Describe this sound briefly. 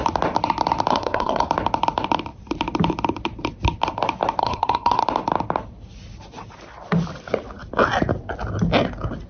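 Long fingernails rapidly tapping and scratching on a plastic cosmetic cream tube, in fast runs of clicks broken by short pauses.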